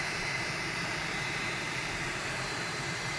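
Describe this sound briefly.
Jet truck's turbine engine running with a steady high whine while it shoots flame from its exhaust stack.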